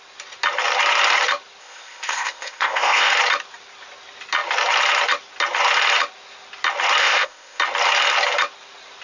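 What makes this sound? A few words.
sewing machine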